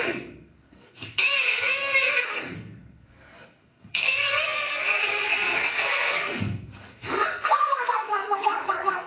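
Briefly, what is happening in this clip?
Extended-technique vocal improvisation into a microphone: gargled, throaty voice noises shaped with the hands at the mouth, in four loud bursts with short pauses between them.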